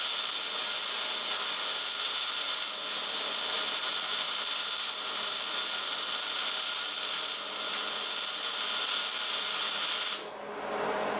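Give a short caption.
MIG welding arc laying a fillet bead on a steel T-joint.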